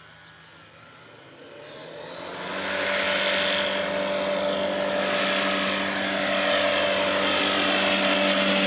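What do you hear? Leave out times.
Single-engine propeller light aircraft flying low overhead.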